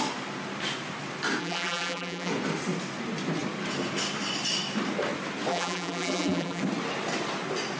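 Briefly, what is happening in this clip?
Spoons and plates clinking and knocking at a meal table, a scatter of sharp clicks throughout, over a low murmur of indistinct voices in the room.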